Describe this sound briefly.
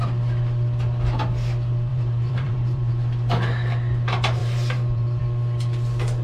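Scattered clicks, light knocks and rustles of hands handling parts and cables inside an open desktop computer case, over a steady low hum.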